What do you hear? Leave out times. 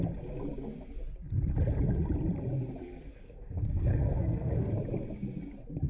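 Underwater water noise at the camera.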